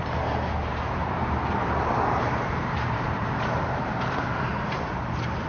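Steady low rumble of a motor vehicle, swelling a little through the middle and easing off toward the end.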